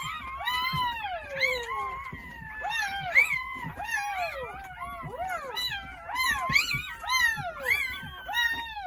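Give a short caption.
Several newborn Jindo puppies crying at once: high, overlapping squeals and whimpers that rise and fall in pitch, with hardly a pause.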